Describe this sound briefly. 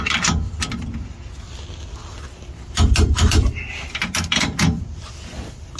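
3/8-inch drive torque wrench on the differential bearing cap bolts, set to 69 ft-lbs.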